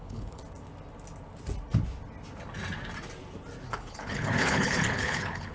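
Handling noise: scattered clicks and rustling, with a sharp thump about one and a half seconds in and a louder swell of rustling near the end.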